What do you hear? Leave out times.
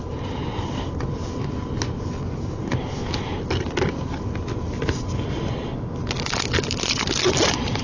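Trading cards being handled and flipped through.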